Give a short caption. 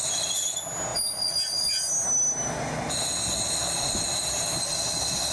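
KiHa 40 diesel railcar rolling slowly past with its wheels squealing on the curve.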